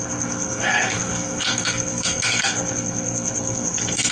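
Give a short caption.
Torque wrench ratcheting and clicking in scattered short bursts as the crankshaft main bearing cap bolts of a Ford 302 V8 are tightened to 50 ft-lb, over a steady high-pitched whine.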